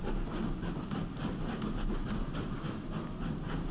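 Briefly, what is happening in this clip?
GWR 'Castle' class 4-6-0 steam locomotive, a four-cylinder engine, slowly hauling a heavy express train, its exhaust beating in an even, steady rhythm.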